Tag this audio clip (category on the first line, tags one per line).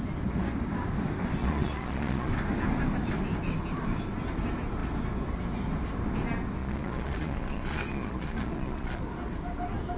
Soundscapes > Urban
train
women
voices
Manila
children
ambience
public-transportation
passengers
announcements
buzzer
men
Philippines
noisy
doors
kids
station
binaural
police-siren
people
soundscape
atmosphere
horn
platform
field-recording
noise
LRT